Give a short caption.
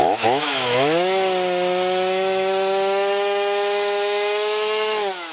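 Gas chainsaw cutting juniper saplings.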